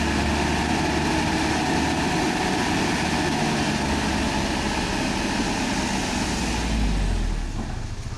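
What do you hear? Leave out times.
Diesel engine of a Mitsubishi Fuso dump truck running steadily while the hydraulic hoist raises the tipper bed to dump soil.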